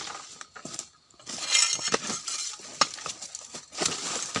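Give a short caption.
A fibrous plant stalk is being cut and stripped by hand to get at its edible core.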